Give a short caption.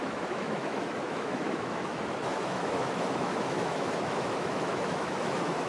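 Flowing stream water, a steady rushing without any tone, its loudness stepping up or down a few times as the sound shifts between closer and farther stretches of water.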